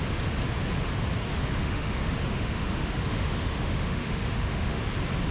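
Steady rush of a fast, turbulent mountain river over rapids, an even unbroken noise of white water.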